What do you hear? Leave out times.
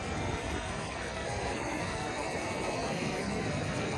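Ocean surf washing steadily onto a sandy beach.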